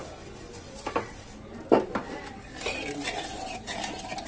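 A ladle stirring dosa batter in an aluminium pot, knocking and scraping against the pot's sides: a few sharp clinks, the loudest about halfway through, with a quicker cluster of clinks just after.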